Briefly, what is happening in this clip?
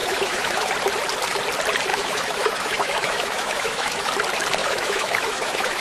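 Small mountain river running fast and shallow over stones and gravel: a steady rush of water, bright and hissy, with little deep rumble.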